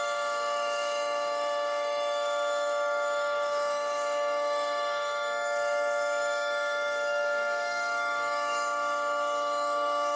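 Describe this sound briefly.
Federal Signal 2T22 dual-tone (10/12-port) outdoor warning siren sounding a steady alert tone, a two-pitch chord held at full pitch, slowly swelling and fading in loudness as the head rotates.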